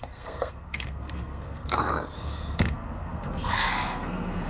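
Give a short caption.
Close-miked chewing and biting of cooked goat head meat, with many irregular wet smacks and clicks.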